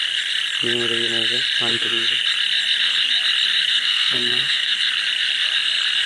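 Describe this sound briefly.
Frogs calling at night: a dense, steady, high-pitched chorus.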